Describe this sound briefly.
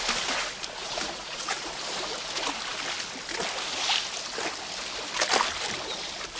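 River water lapping and trickling gently around a moored wooden rowboat, in soft irregular swells.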